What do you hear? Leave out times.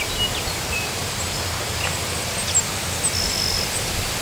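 Outdoor ambience.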